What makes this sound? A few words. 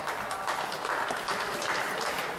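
applause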